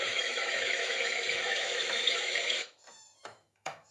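Water running steadily, rinsing shampoo out of a toy's fur. It shuts off abruptly about three seconds in, followed by a few light knocks.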